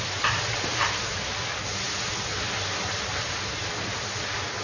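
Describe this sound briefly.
Onions, bell pepper and sauces sizzling in a hot wok over a gas flame, a steady hiss.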